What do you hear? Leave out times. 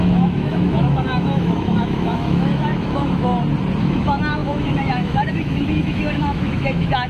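Steady road traffic from cars and motorcycles, a continuous rumble with people's voices talking over it.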